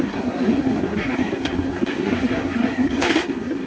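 Steady low rumble throughout, with a few sharp metallic clinks near the end as an aluminium lid is set onto a kadai of simmering fish curry.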